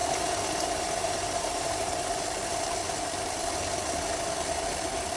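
Two cups of water in a steel cook pot at the boil over a small methanol alcohol stove, making a steady, unbroken sound.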